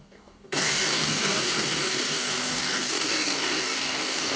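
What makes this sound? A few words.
blender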